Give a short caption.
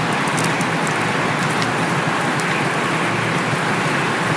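Steady rush of wind on the microphone and tyre noise from a fixed-gear bicycle being ridden, with a few faint ticks.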